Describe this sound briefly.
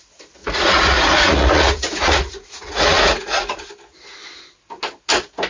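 Plastic dehumidifier housing being taken apart with hands and a screwdriver: a string of sharp clicks and knocks from plastic panels and clips, with two longer stretches of scraping and rattling as panels are worked loose and lifted off.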